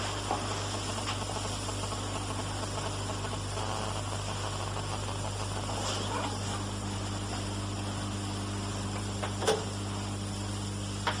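Steady low hum and hiss of an old tape recording's background noise, with one sharp click about nine and a half seconds in.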